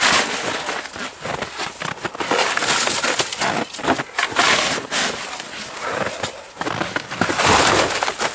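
Snow crunching in irregular bursts as someone moves and works in it by hand and underfoot.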